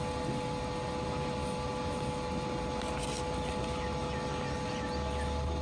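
Steady electrical hum with two held tones over a faint hiss; a single click about two and a half seconds in, and a low rumble comes in near the end.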